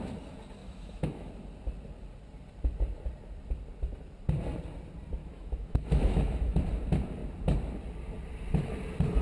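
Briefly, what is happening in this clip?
Aerial fireworks shells bursting.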